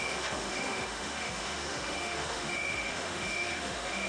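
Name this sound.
forklift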